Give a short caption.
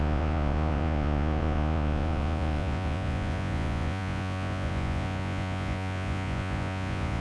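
BlackMax BM10700JR portable generator with a 13 hp Honda engine, running steadily with no load on its output.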